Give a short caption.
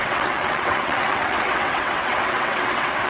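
Heavy rain streaming off the edge of a tiled roof and splashing below: a steady, even rushing hiss.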